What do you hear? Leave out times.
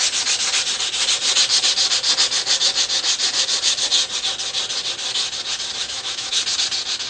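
180-grit sandpaper rubbing back and forth over hardened putty on a plastic model kit's saucer seam, in rapid, even strokes.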